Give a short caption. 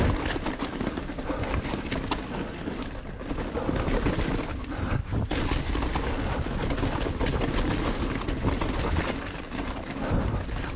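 Chromag Rootdown hardtail mountain bike rolling fast down a rocky dirt trail: continuous tyre rumble on dirt and stones, with the rigid rear end, chain and frame clattering over roots and rocks, and wind buffeting the action-camera microphone.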